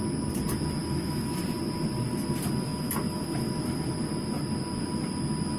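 Steady low rumble and hum inside a tram's driver's cab while the tram stands still, with a few faint ticks.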